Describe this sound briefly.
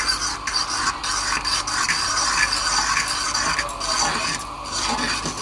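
A metal fork stirring and scraping around a metal pot of chicken corn soup in quick, irregular strokes, swirling beaten egg into the broth.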